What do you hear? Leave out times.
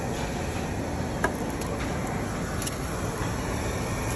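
Steady low rumbling room noise, with several sharp clicks of metal tongs against the grill and the meat tray as beef slices are laid down.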